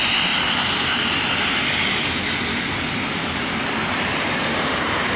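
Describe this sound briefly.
Boeing 737-400 jet engines (CFM56-3 turbofans) running loud and steady, with a slow wavering whoosh.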